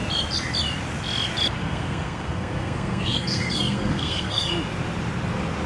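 High-pitched chirping in two short bursts of several chirps each, about half a second in and again two and a half to four and a half seconds in, over a steady low background hum.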